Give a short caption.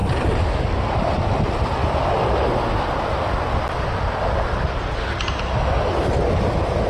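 Rushing, churning tailwater below a dam whose generators are running, mixed with wind buffeting the microphone.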